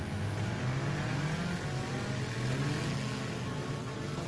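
Four-cylinder engines of several demolition derby cars revving, their pitch rising and falling unevenly as the cars accelerate and manoeuvre.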